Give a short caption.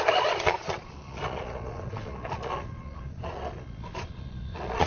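RC4WD Toyota Hilux scale RC crawler climbing over rocks and gravel, its small electric motor and gears whirring in stop-and-start bursts as it crawls, with tyres scrabbling on stone.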